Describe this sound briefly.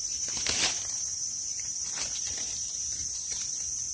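Dry leaf litter rustling and crackling a few times as mushrooms are cut from the forest floor with a knife and gathered by hand, over a steady high-pitched insect drone.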